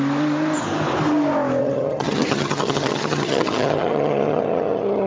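Car engine revving hard, its pitch climbing, then a rapid volley of exhaust pops and crackles for about a second and a half, after which the engine note falls away.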